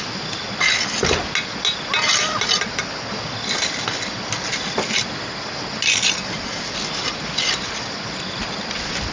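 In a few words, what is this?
knocking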